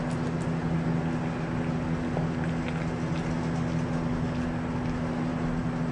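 Steady low mechanical hum with a constant drone, like a fan or appliance motor running, with a few faint clicks over it.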